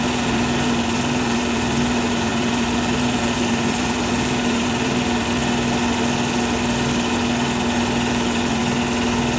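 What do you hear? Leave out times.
A 16mm film projector running: a steady mechanical noise with a constant low hum, unchanging in level.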